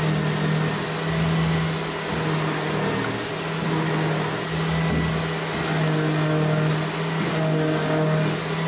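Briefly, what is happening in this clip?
A small electric motor hums steadily, like a fan or blower. A few sharp knocks and clicks sound over it.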